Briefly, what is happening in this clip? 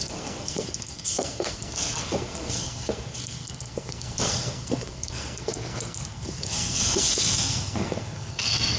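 Irregular light clicks and knocks with a few brief rushes of hiss, over a faint low hum: footsteps and phone handling as the camera is carried across a tiled showroom floor.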